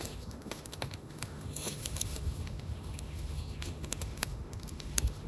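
Wood campfire crackling, with many irregular sharp pops over a low steady noise.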